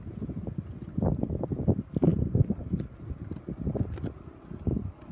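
Wind buffeting the microphone in uneven low rumbling gusts.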